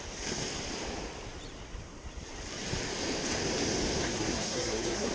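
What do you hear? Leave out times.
Ocean surf breaking and washing up the beach, with wind buffeting the microphone.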